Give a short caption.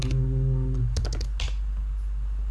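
Laptop keyboard keystrokes: a few quick key clicks.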